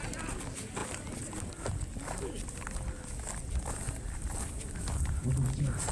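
Footsteps on dry ground and grass as someone walks, with faint voices in the background. A man's voice close by starts near the end.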